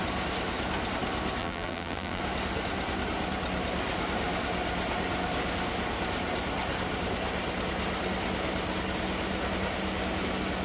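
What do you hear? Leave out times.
Tractor engine and a PTO-driven one-row forage harvester running together, one steady, loud machinery drone with no letup.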